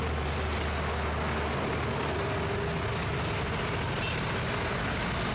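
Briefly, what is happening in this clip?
Heavy road traffic: trucks and motorcycles passing close by over a steady low diesel engine rumble.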